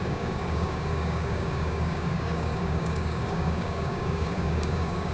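Steady low roar of a gas stove burner under a simmering pot of soup, with a few light clicks of a ladle against the pot about two and a half to four and a half seconds in.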